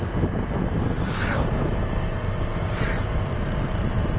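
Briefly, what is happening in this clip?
Motorcycle riding on the road: steady low engine and road rumble with wind buffeting the microphone.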